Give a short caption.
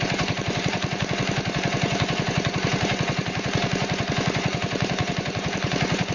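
Small engine-driven water pump running steadily at constant speed with a fast, even chugging, as it drains the pond through its hose.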